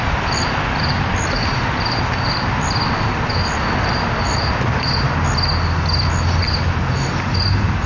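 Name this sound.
cricket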